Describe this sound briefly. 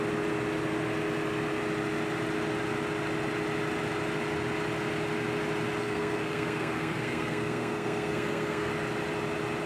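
A loud, steady engine-driven drone of fire apparatus running, with a constant hum.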